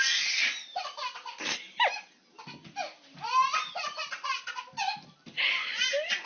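Baby laughing in repeated bursts, with a few short high-pitched rising squeals.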